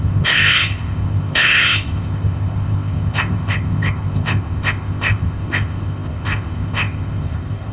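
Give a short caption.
A tree squirrel barking with its dog-like call.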